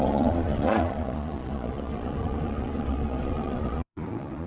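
Motorcycle engine running, loud with a brief rise at first and settling to a lower, steady running sound after about a second. The sound cuts off suddenly near the end.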